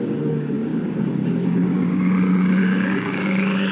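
Koenigsegg hypercar's V8 engine pulling away at low speed: a steady low engine note that grows stronger after about a second and a half, with a whine rising in pitch over the last couple of seconds.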